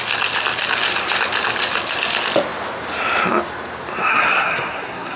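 Stacked enamel sifters with red plastic end caps being shaken, a fast rattling of many small clicks as the enamel is sifted through the mesh; it stops about halfway with a knock, followed by a couple of short scraping, rubbing sounds as the plastic cap is handled.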